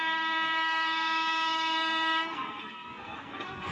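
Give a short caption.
WAP4 electric locomotive sounding its air horn in long blasts as the express approaches at speed, with a short blast in between.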